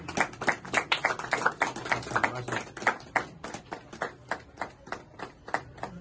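A few people clapping their hands, with quick overlapping claps at first that thin out to a slower, sparser clapping over the last few seconds.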